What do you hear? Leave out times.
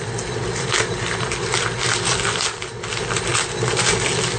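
Clear plastic wrapping crinkling and tearing as it is peeled off a small plastic toy basket, a string of irregular sharp crackles and clicks.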